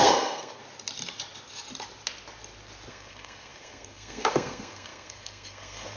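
A hammer blow on a small tin plate over a wooden block, ringing briefly, then light metallic clicks and scraping as the sheet-metal piece is handled and repositioned, with one sharper tap about four seconds in.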